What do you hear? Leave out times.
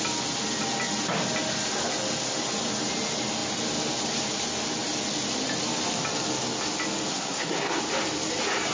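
Open restaurant kitchen at work: a steady hiss of food cooking on a flat steel griddle and in boiling water over a steady hum.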